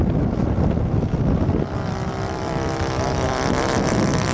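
Wind buffets the microphone for the first two seconds. Then the model Cessna's Saito four-stroke engine comes in, a steady propeller drone whose pitch shifts as the plane passes close overhead.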